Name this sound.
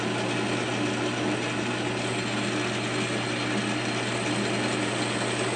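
lathe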